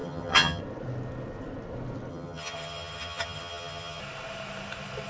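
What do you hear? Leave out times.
Rui fish curry simmering in a nonstick pan, a steady bubbling hiss.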